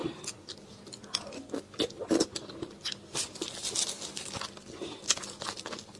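Metal spoon scraping and clicking inside a split roasted marrow bone as the marrow is dug out, close to the mic, in short irregular strokes, mixed with soft eating sounds.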